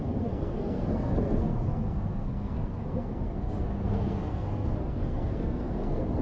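Steady rumbling wind and road noise on a GoPro Hero 10's microphone while riding a bicycle, with traffic around. There is a brief click about three and a half seconds in.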